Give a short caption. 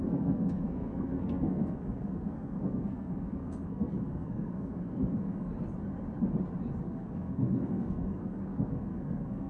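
Korail Nuriro electric multiple-unit train running, heard inside the passenger car: a steady low rumble with a few faint clicks and knocks from the carriage.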